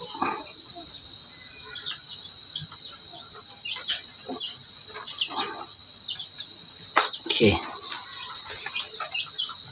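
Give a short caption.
A steady, high-pitched insect chorus, with scattered light clicks and knocks of bamboo sticks being handled and fitted together.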